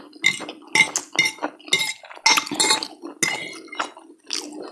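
Metal fork clinking and scraping against a ceramic plate while twirling spaghetti: a string of sharp clinks with a short ring, the loudest about two and a half seconds in.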